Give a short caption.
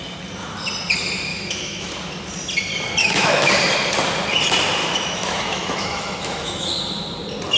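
Sports shoes squeaking on a wooden badminton court floor as players move during a doubles rally.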